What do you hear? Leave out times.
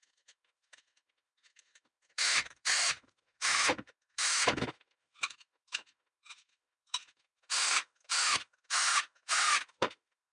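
Aluminium extrusion frame parts and their fasteners being handled and assembled by hand on a wooden table: a series of short, separate metallic scrapes and clicks with silent gaps between them.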